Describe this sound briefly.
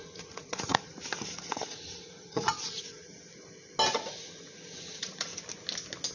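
Kitchen clatter of metal pots and utensils.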